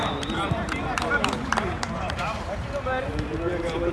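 Footballers' and spectators' voices calling and shouting across an outdoor pitch, with no clear words, and a few short sharp knocks among them.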